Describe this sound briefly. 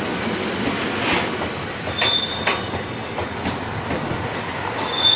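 Ohmi Railway 800-series (809F) two-car electric train approaching and running past, its wheels clacking over the rail joints.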